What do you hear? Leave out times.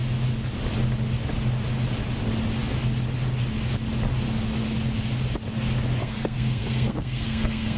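Rigid inflatable boat running steadily at speed, its engine humming under a constant rush of water along the hull and wind buffeting the microphone.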